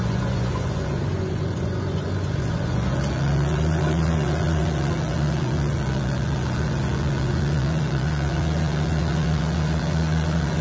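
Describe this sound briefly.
Rayco RG100X stump grinder's engine running at full speed while its cutter wheel chews into an oak stump, over a steady grinding hiss.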